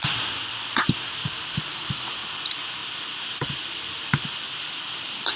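Irregular sharp clicks from operating a computer, about nine spread unevenly over several seconds, over a faint steady hiss.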